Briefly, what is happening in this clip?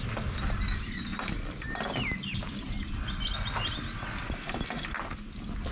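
Birds singing now and then, with a string of sharp clicks and knocks from trekking poles and a wooden field gate being opened, passed through and shut.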